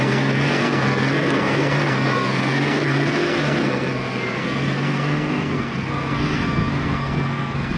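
A big farm tractor's diesel engine running steadily under load. A louder, higher steady hum sets in near the end.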